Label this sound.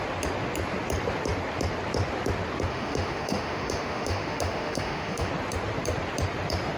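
metallic taps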